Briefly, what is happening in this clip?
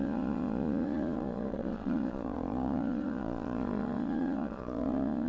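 Husqvarna TE 250i single-cylinder two-stroke dirt bike engine running under throttle while riding, its pitch rising and falling as the throttle is worked.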